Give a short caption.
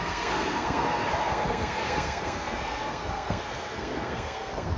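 Long Island Rail Road electric multiple-unit train running past the platform: a dense rumble and rail noise with a steady whine.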